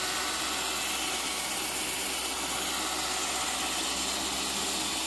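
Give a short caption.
American Model #1 sawmill running: its large circular head saw cutting through a log on the carriage, making a loud, steady mechanical din with faint whining tones that drift slightly in pitch.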